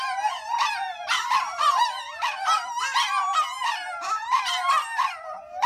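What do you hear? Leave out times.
Four Chihuahuas howling together in a continuous chorus of high, wavering, overlapping howls.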